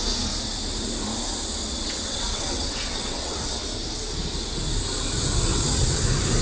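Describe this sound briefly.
Steady outdoor hiss.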